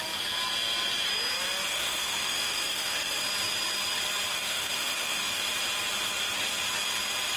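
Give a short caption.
Small handheld rotary tool with a pink grinding stone, running at high speed as it grinds and smooths the punched holes in a jar lid.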